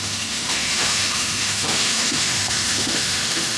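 Pasta mixture for a savoury migliaccio sizzling in hot oil in a frying pan as it is spread out with a wooden spoon. Steady sizzle with a few faint clicks in the second half.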